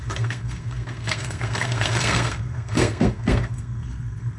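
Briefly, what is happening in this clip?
Small steel rifle parts clinking as they are handled and dropped into a plastic zip-lock bag, with the bag crinkling between a handful of sharp clinks.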